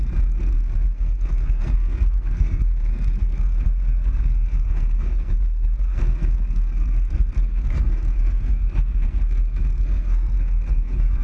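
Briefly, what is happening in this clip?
Motorcycle cruising at a steady speed, heard from on board: a loud, steady low rumble of wind buffeting the microphone together with the engine.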